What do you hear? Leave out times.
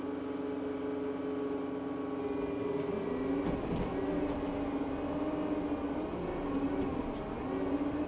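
Diesel engine running at a steady speed throughout.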